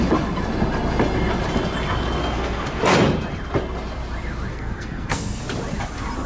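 DR1AM diesel multiple unit rolling along the track with a steady low rumble of wheels on rail, and a louder clatter about three seconds in.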